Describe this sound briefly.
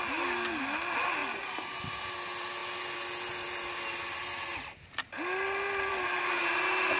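Small electric gear motors of a Huina remote-control toy excavator whining as the excavator works its arm and bucket and turns.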